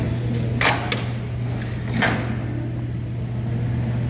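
A steady low hum with three short, sharp clicks: two close together about a second in, and one a little past two seconds.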